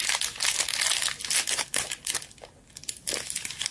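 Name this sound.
plastic packaging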